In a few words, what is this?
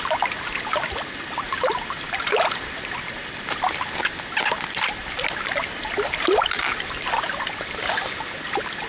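lake water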